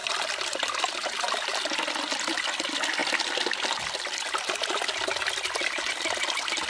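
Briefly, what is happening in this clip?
Water trickling steadily down a small gold sluice box as wet paydirt is poured into its head from a plastic gold pan.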